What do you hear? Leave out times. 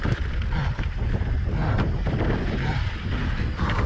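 Mountain bike descending a rocky dirt trail: a steady rumble of tyres over stones and wind on the mic, with the chain and frame rattling and the rear hub ratcheting in quick clicks.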